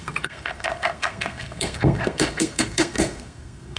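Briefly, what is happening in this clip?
Metal fork beating raw egg whites in a ceramic dish.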